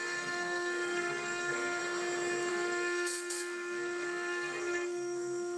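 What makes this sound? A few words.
CNC router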